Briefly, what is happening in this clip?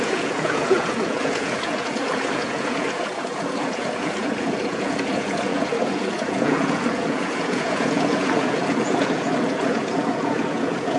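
A boat's motor running steadily, with water rushing along the hull.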